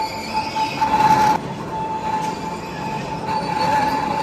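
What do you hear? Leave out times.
Cutting tool on a vertical turret lathe squealing against the turning metal workpiece: a steady high-pitched squeal that wavers in loudness and breaks off briefly now and then, over the grinding noise of the machine.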